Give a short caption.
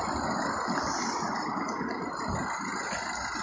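Road traffic on a town street.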